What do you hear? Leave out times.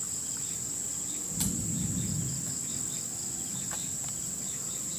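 Night insects chirring in a steady high-pitched drone.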